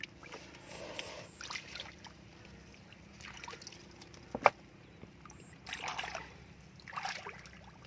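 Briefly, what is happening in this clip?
Hands splashing and scooping in shallow muddy water while grubbing for fish in the mud, in irregular bursts of sloshing and dribbling.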